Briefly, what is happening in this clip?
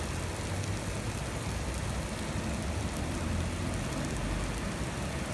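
Torrential cloudburst rain pouring onto flooded pavement: a dense, steady hiss of countless drops splashing into standing water, with a low rumble underneath.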